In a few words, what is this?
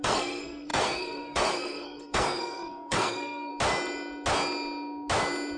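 pistol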